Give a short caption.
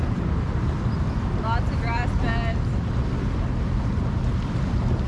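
Boat motor running steadily under way, a continuous low rumble mixed with wind and water noise. A few short stretches of indistinct voices come through it.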